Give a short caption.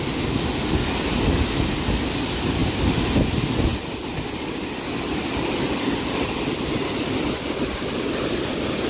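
Waterfall: a steady rush of falling water with a deep rumble, starting and stopping abruptly.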